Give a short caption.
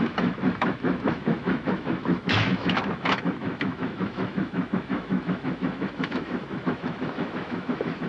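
A steam train pulling away.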